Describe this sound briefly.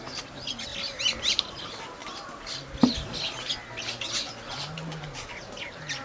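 Many small birds chirping and squawking in quick, overlapping calls. Three sharp knocks stand out above them.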